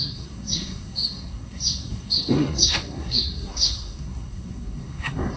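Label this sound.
chirping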